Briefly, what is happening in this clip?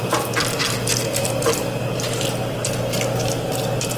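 Oily spice marinade dripping and spattering from a tilted glass bowl onto sliced vegetables in a roasting pan: faint scattered drips and small clicks.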